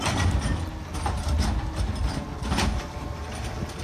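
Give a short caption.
McNeilus ZR rear-loader garbage truck on a CCC LET2 chassis running at the curb, its engine a steady low rumble, with repeated knocks and clanks as waste carts are tipped into the rear hopper.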